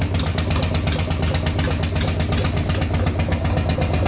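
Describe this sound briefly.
Harley-Davidson Sportster's air-cooled V-twin, freshly bored to 1275 cc with a new top end, running steadily at idle just after a cold start, with the choke pulled out a tiny bit, during its break-in heat cycle.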